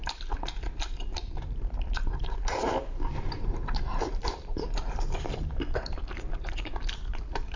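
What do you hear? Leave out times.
Close-miked chewing and biting of chewy beef tendon coated in chili oil: a continuous run of quick mouth clicks.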